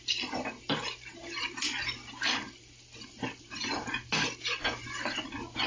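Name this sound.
spatula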